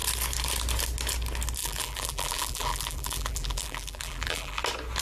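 Plastic wrapper of a stroopwafel packet crinkling as it is handled and opened, a dense crackle of small snaps with a few sharper ones near the end.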